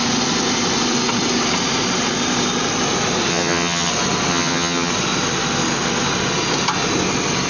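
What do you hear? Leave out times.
JCB backhoe loader's diesel engine running steadily while the backhoe arm digs.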